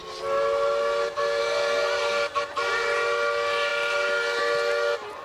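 Chime steam whistle of a 15-inch-gauge live-steam locomotive, sounding a chord of several steady tones. It is blown as three blasts with only brief breaks between them, the last one the longest.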